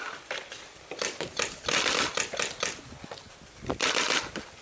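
Paintball marker firing in rapid strings of shots: a few sharp pops about a second in, a longer quick string around two seconds, and another short burst near four seconds.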